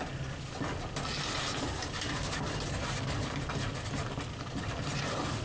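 Wooden spatula stirring and scraping thick milk gravy in a Bayou Classic 2-quart cast iron Dutch oven: irregular soft scrapes and small clicks as the gravy comes back to a boil. A steady low hum runs underneath.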